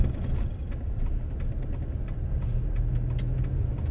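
Lorry's diesel engine and rolling noise as it drives slowly, a steady low rumble.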